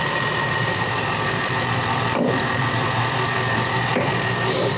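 Sauce close to a caramel simmering in a saucepan, a steady low hiss under a high steady whine and low hum. Two light knocks, about two and a half and four seconds in, as the wooden spoon is lifted out and laid down.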